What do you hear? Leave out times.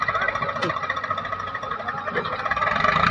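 Diesel engines of an Eicher 333 tractor and a JCB 3DX backhoe loader running, with a steady high whine over them.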